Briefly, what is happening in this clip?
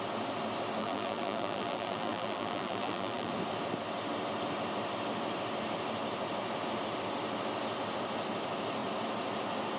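A diesel train's steady hum under a station trainshed.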